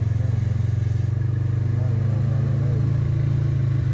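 A small off-road vehicle's engine running steadily close by, with a rapid, even low pulse.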